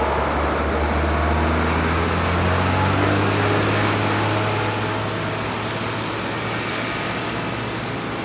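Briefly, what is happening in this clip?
Heavy diesel engine running with a low rumble.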